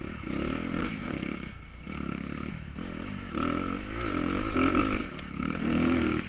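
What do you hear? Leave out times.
Dirt bike engine running hard on a woods trail, its revs rising and falling again and again as the rider opens and closes the throttle through the turns.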